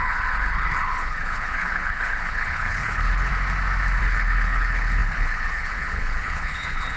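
Heavy rain drumming on a vehicle's roof and windshield, heard from inside the cabin, over the low rumble of the engine idling in traffic. A steady high tone fades out about a second in.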